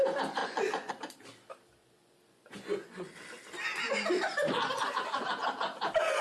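People laughing hard: a burst of laughter, a brief pause about one and a half seconds in, then louder, longer laughter.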